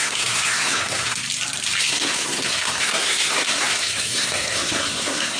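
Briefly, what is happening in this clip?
A stream of water pouring steadily into a shallow inflatable pool, with a child splashing in the water.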